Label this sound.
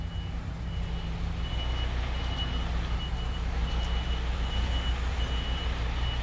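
reversing alarm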